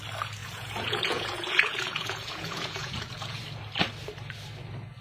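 Water trickling from a garden hose into a shallow inflatable paddling pool, over a steady low hum, with two short knocks about two seconds apart.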